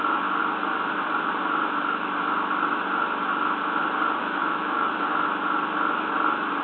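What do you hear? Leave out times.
Steady background hum and hiss that never changes, with no knocks, steps or voices.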